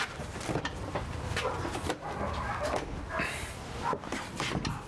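Footsteps and irregular knocks and clicks as a person walks beside a semi truck and climbs up to its cab, over a steady outdoor rumble.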